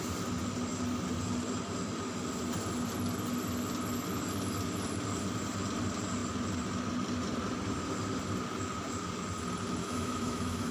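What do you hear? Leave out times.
Steady mechanical hum of a tower crane's machinery heard from inside the operator's cab, with a faint high whine that swells and fades a few times.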